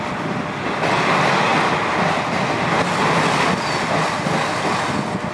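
Freight train of autorack cars rolling past: a steady rush of wheels on rail, louder for a couple of seconds about half a second in, then easing off.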